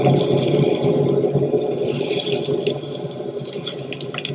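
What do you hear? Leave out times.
Spiced raw-mince kebab patties shallow-frying in oil in a nonstick pan, sizzling steadily with scattered crackles.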